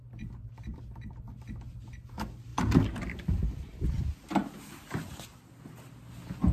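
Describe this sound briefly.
A door being opened and handled, with clicks and knocks.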